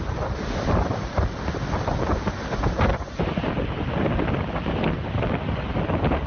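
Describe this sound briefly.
Hurricane-force wind blowing in strong gusts and buffeting the microphone.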